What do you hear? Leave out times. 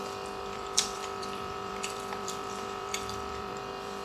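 Close-up eating sounds: scattered chewing and mouth clicks as fried fish and rice are eaten by hand.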